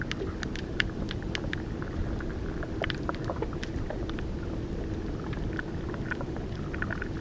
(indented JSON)
{
  "title": "Platanias, Crete, the marina underwater",
  "date": "2019-04-26 20:20:00",
  "description": "hydrophone in the calm waters of the marina",
  "latitude": "35.52",
  "longitude": "23.91",
  "altitude": "2",
  "timezone": "Europe/Athens"
}